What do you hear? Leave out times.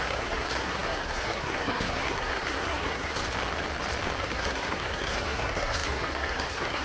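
Heavy rain falling steadily, with sharp individual drop hits scattered through it and a low rumble underneath.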